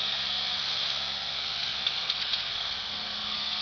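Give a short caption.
Steyr Kompakt 4095 tractor's engine running steadily while it pulls an Ohler manure spreader that is spreading manure, heard at a distance.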